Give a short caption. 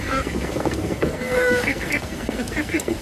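A flock of penned domestic waterfowl calling: many short, overlapping calls.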